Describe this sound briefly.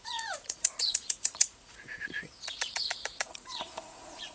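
Dobermann puppies whining and yelping in many short cries that rise and fall in pitch.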